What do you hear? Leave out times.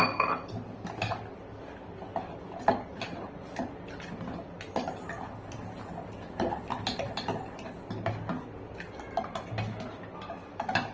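A steel ladle stirring thin rice-flour and rava dosa batter in a stainless steel pot, clinking and scraping against the metal sides.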